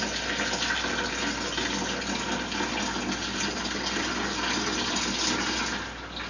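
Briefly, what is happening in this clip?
Red fruit smoothie poured from a bowl through a funnel into a plastic pitcher.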